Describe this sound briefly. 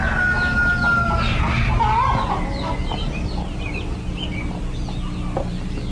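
Chickens clucking and calling.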